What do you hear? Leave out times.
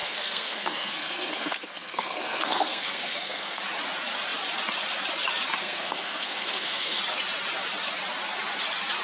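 Forest insects trilling in a steady high-pitched chorus.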